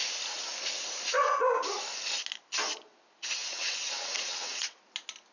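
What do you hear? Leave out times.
Aerosol can of gray weld-through primer spraying in three bursts.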